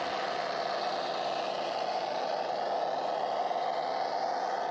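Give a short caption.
Simulated truck engine sound from an RC scale truck's Das Mikro TBS Mini sound module, played through its small onboard 8-ohm speaker: a steady, thin engine tone with no deep bass.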